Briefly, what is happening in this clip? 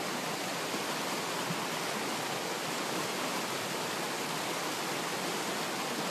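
Spring-fed mountain waterfall tumbling over mossy rocks: a steady, even rush of white water.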